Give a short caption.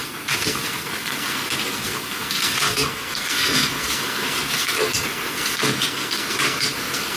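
Dixit playing cards being dealt one by one onto a cloth-covered table: irregular light taps and slaps as each card lands and is slid into place, with the deck handled between them.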